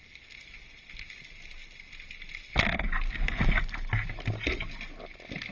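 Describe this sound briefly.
Underwater sound picked up by a diver's camera: a steady faint crackling hiss.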